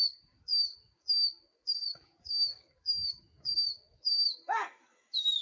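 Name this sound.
bird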